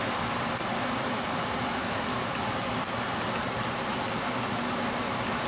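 Steady mechanical hum with a constant hiss, like a running machine, with a few faint ticks over it.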